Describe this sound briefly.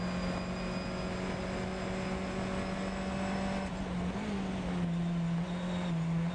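FunCup Beetle-bodied race car's engine heard loud from inside the car at racing speed.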